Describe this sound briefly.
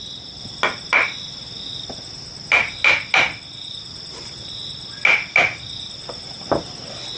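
A hammer strikes a steel chisel set into a round slice of wood.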